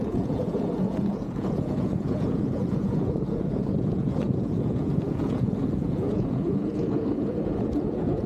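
Steady rushing noise of a dog sled moving at speed: its runners sliding over packed snow, with wind buffeting the microphone.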